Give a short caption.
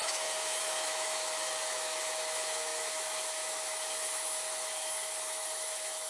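Electric motor of a variable-frequency screw air compressor starting up.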